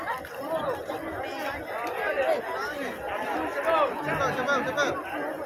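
Crowd chatter: many people talking at once in overlapping voices, with no single voice standing out.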